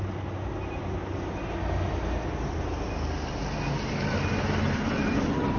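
A motor vehicle passing close by: road noise with a low rumble that grows louder and peaks near the end. Faint short high beeps repeat under it, a little under once a second.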